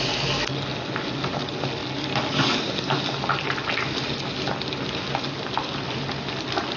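Basmati rice boiling in water in a steel pot: steady bubbling, with scattered small clicks and scrapes as a steel ladle stirs the rice and lifts some out to check that it is cooked.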